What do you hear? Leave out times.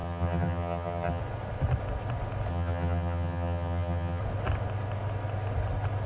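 Steady low hum with scattered light clicks of computer keyboard typing.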